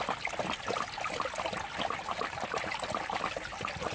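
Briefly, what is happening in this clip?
Shallow water trickling along a concrete channel, with many small splashes as golden retrievers wade through it.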